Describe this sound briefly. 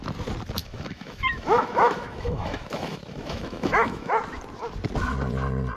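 Harnessed Alaskan husky sled dogs yelping and barking, excited before a run.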